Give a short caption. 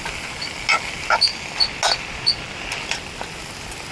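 Leafy greens being stirred and mixed in a frying pan, with a faint steady sizzle underneath.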